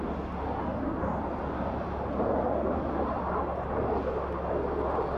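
F-16 fighter jet's engine heard in flight as a steady, rushing jet rumble, growing louder near the end as the jet turns.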